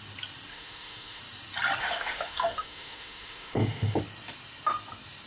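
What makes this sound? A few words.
pouring water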